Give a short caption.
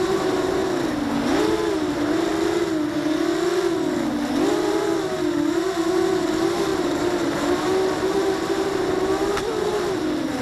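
Racing quadcopter's DYS BE1806-2300KV brushless motors spinning KingKong 5040 bullnose props, heard from the onboard camera.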